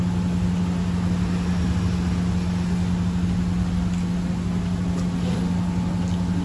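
A steady machine hum: a constant low drone with a rumble beneath it, unchanging throughout.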